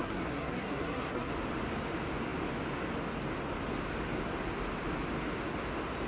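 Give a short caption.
Steady rumble of a subway train approaching slowly through the tunnel, an even noise without distinct clanks or squeals.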